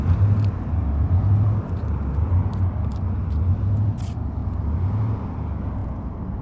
Goss - Grove, Boulder, CO, USA - Alleyway Drag
6 February 2013, 07:00